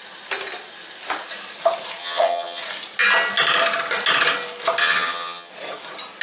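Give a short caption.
Wooden spatula stirring and scraping chopped vegetables in a heavy enamelled pot, with light sizzling of the oil and scattered knocks of the spatula against the pot.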